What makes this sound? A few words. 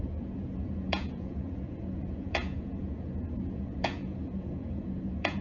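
metronome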